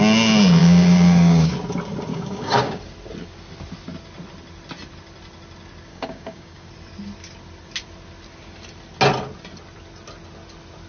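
A dog's drawn-out, howling whine lasts about two seconds, its pitch rising and then holding. Then come scattered light clicks and clinks of coffee-making at a counter, with one sharp knock about nine seconds in, the loudest sound.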